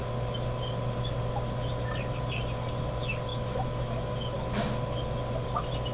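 Outdoor ambience through a steady low hum: faint, repeated high chirps of small birds, and a single sharp click about four and a half seconds in.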